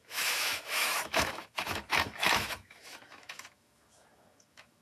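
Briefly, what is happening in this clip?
Handling a VHS cassette: a few sharp clicks.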